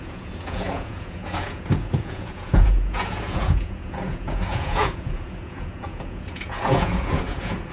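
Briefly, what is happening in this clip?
Cardboard box being handled: flaps and a cardboard insert sliding and scraping in irregular strokes.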